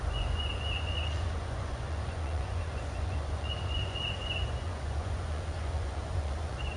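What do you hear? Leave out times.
Outdoor ambience.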